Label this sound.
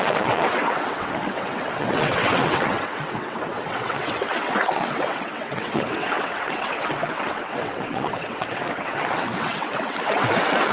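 ocean waves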